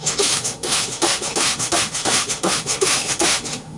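Hand trigger spray bottle squirting water onto cut tobacco in a rapid run of short hissing sprays, about three or four a second, each with a faint click of the trigger, stopping shortly before the end. The leaf is being misted to raise its moisture before fermentation.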